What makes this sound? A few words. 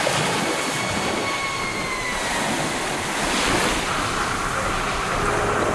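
noise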